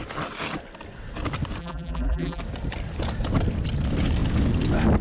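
Cannondale Scalpel mountain bike rattling and clicking over a bumpy trail. A rising rumble of wind on the microphone builds from about one and a half seconds in.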